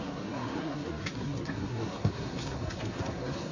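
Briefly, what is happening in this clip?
Rally car engine heard from inside the cockpit, revving hard, its pitch rising and dropping with gear changes and lifts off the throttle. Scattered knocks and rattles come through as it runs over loose gravel.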